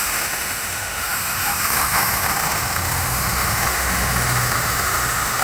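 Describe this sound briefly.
Battery-powered 4-inch mini cordless chainsaw running steadily as its chain cuts through the trunk of a small tree near its base.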